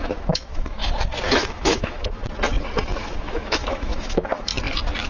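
Close-miked chewing and lip-smacking of grilled meat from skewers: an irregular run of wet clicks and crackles, with a steady low hum underneath.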